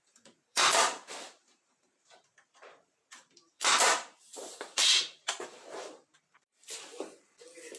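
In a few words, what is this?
air blow gun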